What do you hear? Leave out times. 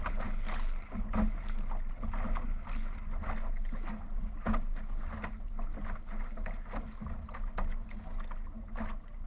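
Laser dinghy hull slapping and splashing through choppy water, with spray and rushing water over the bow and frequent irregular knocks as it hits the waves. A constant low rumble of wind buffets the microphone.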